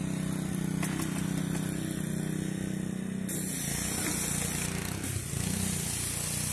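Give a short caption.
An engine running steadily.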